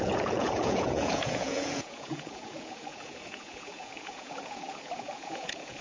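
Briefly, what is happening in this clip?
Scuba regulator exhaust bubbles heard underwater as a diver breathes out.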